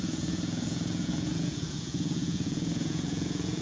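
Motorcycle engine running steadily at a constant speed with a fast, even putter, dipping briefly about two seconds in.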